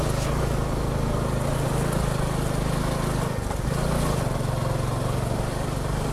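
Motorcycle engine running steadily under way, with a rush of noise over it; the engine note dips briefly about three and a half seconds in.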